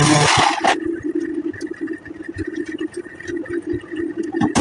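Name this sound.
angle grinder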